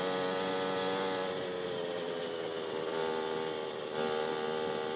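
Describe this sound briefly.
Kawasaki Ninja motorcycle engine running at a steady cruising speed, heard from the rider's seat, its pitch dipping and rising slightly with small throttle changes, over a hiss of wind and road noise.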